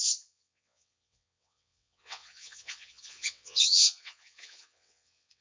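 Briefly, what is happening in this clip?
Water splashing in a plastic tub as a baby monkey is dipped and washed by hand.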